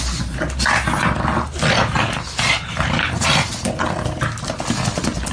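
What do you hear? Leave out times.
Two pugs play-fighting, growling in short, irregular bursts as they wrestle and tug at a toy.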